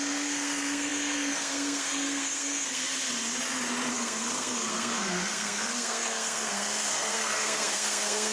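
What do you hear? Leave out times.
Pro Stock pulling tractor's turbocharged diesel engine running flat out under load as it drags a weight-transfer sled. The engine note holds steady.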